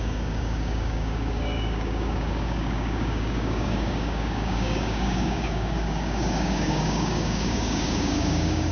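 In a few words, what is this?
garbage truck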